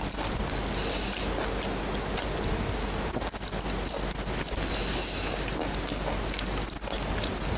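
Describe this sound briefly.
A person eating close to the microphone: chewing mouthfuls of fried rice, with frequent sharp clicks of the lips and mouth, irregularly spaced.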